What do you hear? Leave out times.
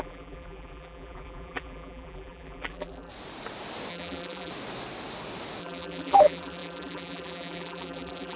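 Wood campfire burning.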